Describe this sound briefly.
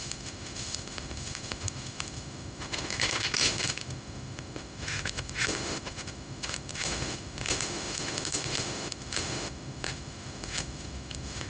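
Thin plastic wrapping on packets of soft modelling clay crinkling and tearing as it is peeled open by hand. Scattered crackles.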